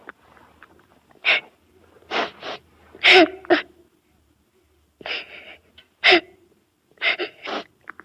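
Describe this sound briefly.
Child crying in about a dozen short, broken sobs with silent pauses between.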